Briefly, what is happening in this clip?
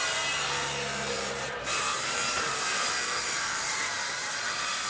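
Table saw cutting through a wooden panel being fed across the blade.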